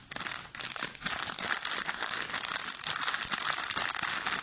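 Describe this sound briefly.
Foil-lined plastic snack wrapper of a cream wafer packet being crinkled and torn open by hand.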